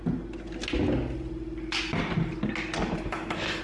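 Refrigerator door water dispenser running: a steady hum starting about half a second in, with a few knocks and clicks from the glass and the dispenser.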